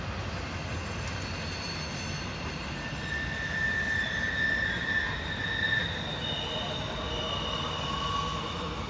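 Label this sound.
squeal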